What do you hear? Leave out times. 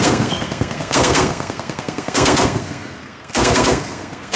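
Several machine guns firing bursts of fully automatic fire, overlapping one another.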